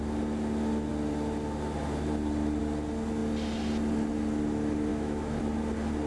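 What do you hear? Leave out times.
Cessna 172R's four-cylinder Lycoming engine and propeller droning steadily in flight, heard inside the cabin.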